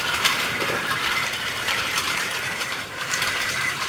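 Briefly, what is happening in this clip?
Plarail battery-powered toy train running on plastic track: a high motor whir and rattling wheels ticking over the track joints.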